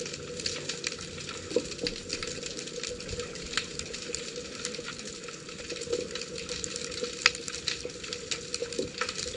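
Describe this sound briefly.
Underwater ambience heard by a camera in its housing.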